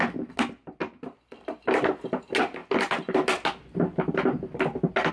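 A large dog chewing and pawing a thin clear plastic bucket on a wooden deck: irregular crackling crunches of the crumpling plastic mixed with knocks against the boards.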